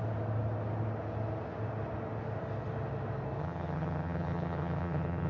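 Steady low drone of jet aircraft noise across an airport, a constant hum with a few level tones and no clear rise or fall.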